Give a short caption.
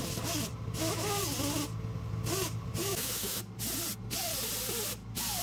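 Pneumatic die grinder with a small abrasive disc, hissing as it runs and grinding around holes in a steel dash panel.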